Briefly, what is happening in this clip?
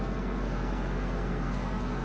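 Massey Ferguson 178 tractor's Perkins four-cylinder diesel running steadily while driving across the field, heard close up from the seat.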